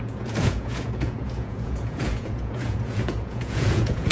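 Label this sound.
rubbing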